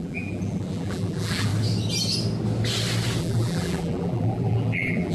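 A bird chirping briefly three times, once about half a second in and twice near the end, over a steady low hum. Faint swishes come from the karate uniform as the kata is performed.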